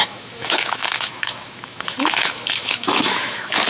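Plastic snack packets crinkling in several short spells as they are handled and moved about in a cardboard box.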